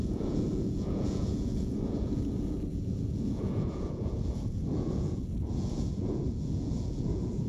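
Strong wind buffeting an action camera's microphone at skiing speed, with the skis hissing and scraping over groomed snow; the scraping swells every second or two as the skis carve through turns.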